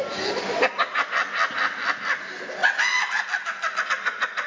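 A man performs a maniacal villain laugh through a microphone: the cackle of the RWBY character Tyrian Callows. It comes as rapid cackling bursts that climb into drawn-out, high-pitched shrieks.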